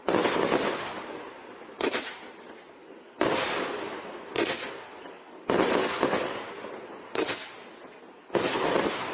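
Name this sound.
firework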